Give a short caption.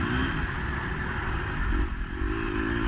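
Husqvarna enduro dirt bike engine, heard on board, revving up and down again and again as the rider works the throttle and gears along a trail, with brief lulls where the throttle is closed.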